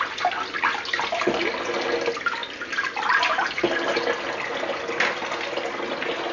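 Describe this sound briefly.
Kitchen tap running into a plastic washing-up bowl of water, with splashes and knocks as a device is held and turned in the water.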